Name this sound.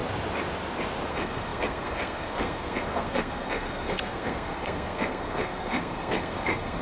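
steam engine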